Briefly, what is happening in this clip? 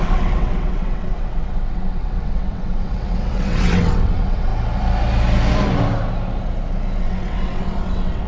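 Road traffic passing close by a stationary car: a truck and motorbikes go by with swells of noise.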